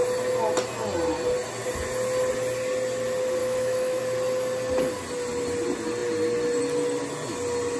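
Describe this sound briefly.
Upright vacuum cleaner running over a thick shag rug: a steady high motor hum.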